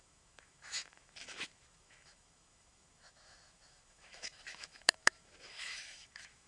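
Handling noise as a handheld camera is moved about: soft rustles and light clicks, with two sharp clicks in quick succession about four and a half seconds in.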